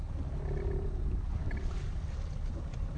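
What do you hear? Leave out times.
Loud steady rumble of wind on the microphone and the boat's Evinrude 90 outboard running at slow forward over open sea.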